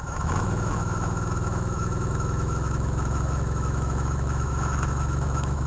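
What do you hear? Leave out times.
Can-Am Renegade ATV engine running hard at a steady pitch while under way across sand.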